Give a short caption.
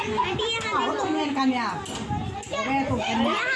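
A group of young children talking and calling out at once, their high voices overlapping in busy chatter.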